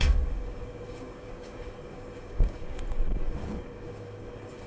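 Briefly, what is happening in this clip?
Irregular knocks and thumps of a mountain-bike front wheel being taken off and handled, over a steady hum.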